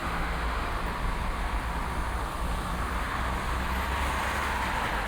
Ribeira Brava, back street in downtown - around the block
(binaural) walking around the backstreets in downtown of Riberia Brava. Sounds comming from different shops, cafes, businesses, radios and workshops.